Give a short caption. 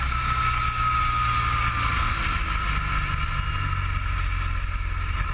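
Motorcycle engine pulling away from a stop and accelerating up through the gears.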